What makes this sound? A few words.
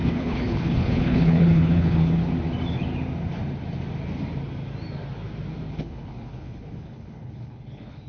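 traffic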